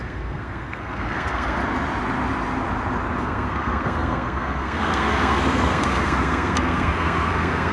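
Road traffic passing: a steady rush of tyre and engine noise that swells about one and a half seconds in and grows louder again past the middle.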